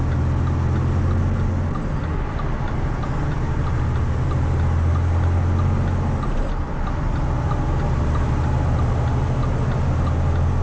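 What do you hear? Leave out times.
Diesel truck engine heard from inside the cab while driving: a steady low drone that dips briefly and picks up again a few times.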